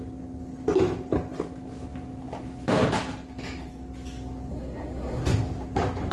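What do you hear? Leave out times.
A metal spoon clinks and knocks against a steel kadai, in a string of sharp strikes that come singly and in small clusters. A faint steady hum runs underneath.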